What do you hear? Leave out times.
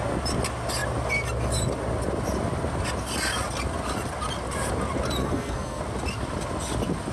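A bulldozer's diesel engine running steadily under load, with its steel tracks clattering.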